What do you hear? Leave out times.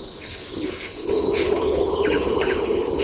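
Rainforest insects droning in steady high-pitched tones.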